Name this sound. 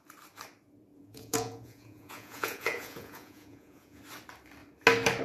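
knocks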